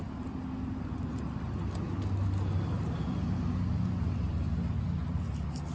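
Low hum of a motor vehicle's engine running, growing a little louder about one and a half seconds in. A few faint light ticks sit above it.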